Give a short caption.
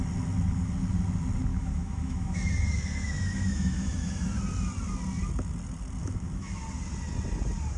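Steady low rumble of wind on the microphone and road noise while riding a bicycle.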